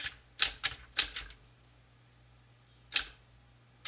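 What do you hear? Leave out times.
Smith-Corona correction typewriter being typed on: its keys strike in quick clusters of sharp clacks, a word at a time.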